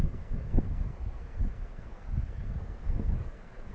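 Low rumbling microphone noise, like wind or breath on the mic, with a few faint short knocks and no speech.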